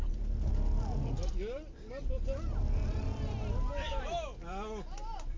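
Vehicle engine labouring under load with a deep rumble that surges twice, as the motorhome stuck in sand is towed free, with people calling out over it.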